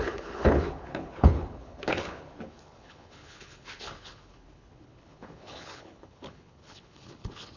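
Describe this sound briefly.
Handling noise.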